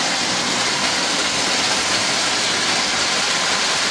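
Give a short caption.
Electric model train running around its track loop.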